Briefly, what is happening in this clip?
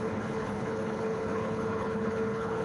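Inside a PAZ-32054 bus under way: the steady drone of its ZMZ-5234 V8 petrol engine and road noise, with a whine that rises slowly in pitch as the bus picks up speed.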